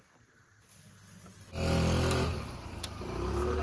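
A motor vehicle engine close by, coming in suddenly and loud about two seconds in and running on to the end, with a single sharp click partway through.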